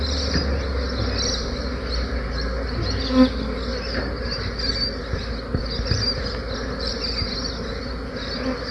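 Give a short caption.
A large swarm of honey bees humming steadily, with a couple of brief knocks along the way.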